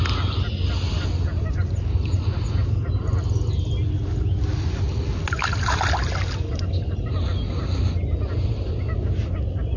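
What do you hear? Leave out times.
Honking bird calls, like geese or ducks, over a steady low rumble.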